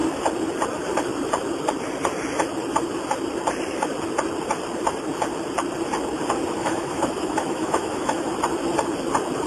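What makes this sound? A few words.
turn signal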